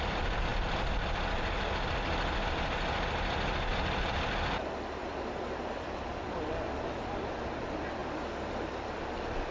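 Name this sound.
reversing alarm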